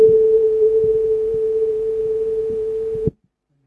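Tuning fork flicked with a finger, ringing with a single clear, pure tone held steady and picked up through a handheld microphone. The tone cuts off suddenly a little over three seconds in.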